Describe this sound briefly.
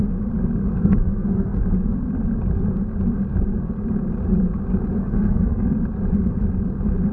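Steady wind and road rumble picked up by a bicycle-mounted camera while riding, a constant low noise with a few faint clicks.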